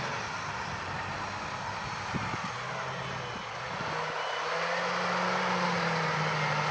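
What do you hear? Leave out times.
John Deere 8345R tractor's diesel engine working under load as it pulls a field cultivator through the soil. The engine note wavers up and down as the tractor passes, with a few sharp clicks along the way.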